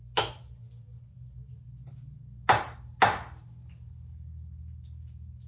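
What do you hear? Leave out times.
Three sharp knocks from kitchen work at the counter.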